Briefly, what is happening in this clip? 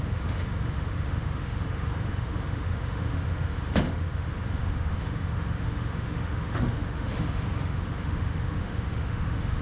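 A steady low hum, with a few short metallic clicks and taps from hands working parts inside the hollow steel shell of a truck door.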